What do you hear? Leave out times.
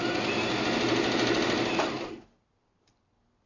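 Brother electric sewing machine stitching a cushion-cover seam.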